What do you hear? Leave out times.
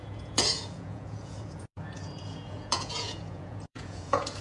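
Cooking sounds from a run of short edited clips: dry ingredients poured and stirred in a metal kadhai, with scattered clinks and scrapes of a spoon against the pan over a low steady hum.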